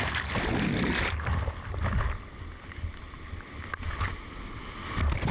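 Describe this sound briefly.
Flooded whitewater rushing against a kayak-mounted camera, with repeated loud splashing surges as waves break over the boat and microphone.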